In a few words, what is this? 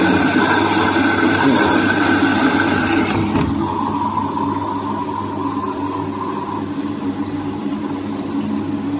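washing machine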